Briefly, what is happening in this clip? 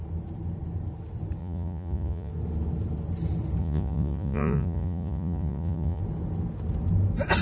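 Car interior noise while driving: a steady low rumble of engine and tyres.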